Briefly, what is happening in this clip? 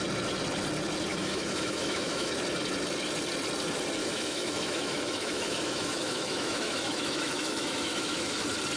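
Gas burner under a street-food wok running with a steady roar.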